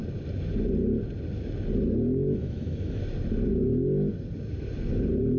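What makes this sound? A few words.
ATV engine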